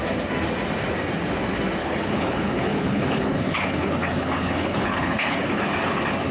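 Bolliger & Mabillard inverted roller coaster train (Nemesis Reborn) rolling out of the station on its steel track: a steady mechanical rumble, with two sharp clunks about three and five seconds in.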